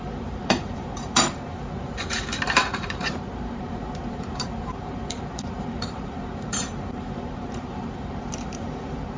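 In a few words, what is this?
lab tools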